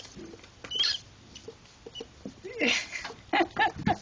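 Pet rats squeaking and scrabbling at a food canister as they fight to get in: scattered clicks and scratches of claws on the can, with several short squeaks, busiest in the last second and a half.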